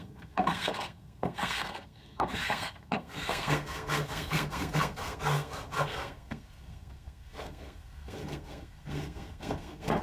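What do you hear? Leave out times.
Hand tools working a thick oak plank: runs of quick rasping, scraping strokes on the wood, in several bursts with pauses between them.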